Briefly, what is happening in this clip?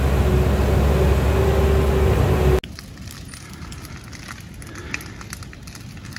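Bobcat T650 compact track loader's diesel engine working under load as it pushes wet dirt with its bucket.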